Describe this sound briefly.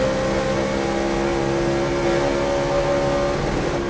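Ford Falcon touring car's V8 engine heard from the cockpit at racing speed: it revs up through the gears with short breaks at each upshift.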